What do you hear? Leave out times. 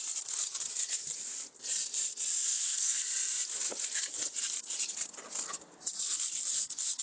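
Clear protective plastic film being peeled off the hard plastic interior trim of a new van, a loud hissing rip as it pulls away.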